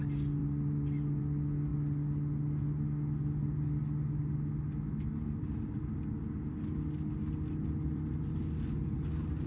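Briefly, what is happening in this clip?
Aircraft engines giving a steady, loud low rumble.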